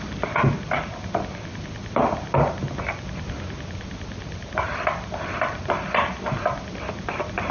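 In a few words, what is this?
pottery tools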